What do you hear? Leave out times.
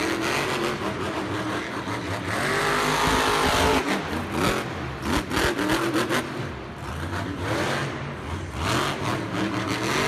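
Grave Digger monster truck's supercharged V8 engine revving hard.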